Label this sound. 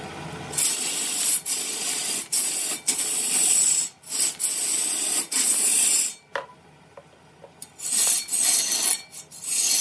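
filing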